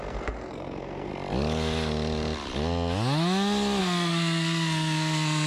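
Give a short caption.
Stihl two-stroke chainsaw cutting through oak at full throttle in two long cuts, dropping back to idle between them.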